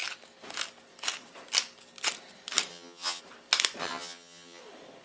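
Wooden pepper mill grinding black peppercorns, a short grinding burst with each twist of the head, about two a second, dying away near the end.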